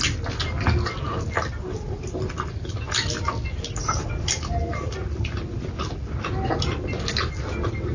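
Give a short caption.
Two people eating rice and pork curry with their hands: wet chewing and mouth clicks, heard as scattered sharp clicks over a steady low hum.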